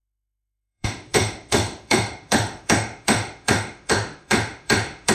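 Hammer blows on the steel front hub carrier of a Jaguar XJ, about a dozen sharp ringing strikes at roughly two and a half a second, starting about half a second in. The blows are struck to shock the ball joint's taper loose from the hub.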